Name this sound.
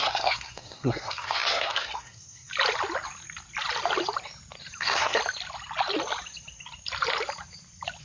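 wading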